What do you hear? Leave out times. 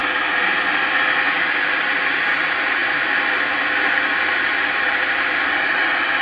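Steady static hiss from a Superstar SS-3900 CB radio's speaker, with no station coming through.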